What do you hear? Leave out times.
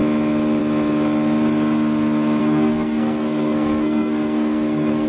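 Motorboat engine running at a steady speed while towing a tube, giving a constant low drone over a steady hiss of water and wind.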